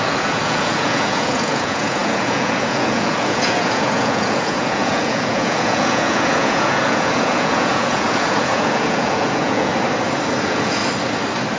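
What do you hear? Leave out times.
Steady roar of city road traffic: an even wash of noise with no distinct events.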